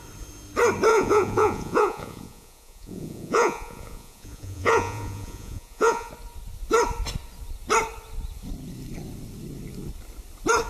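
Welsh springer spaniel barking repeatedly: single sharp barks with a quick run of several about a second in. These are alarm barks at the surprise figure of an MH temperament test.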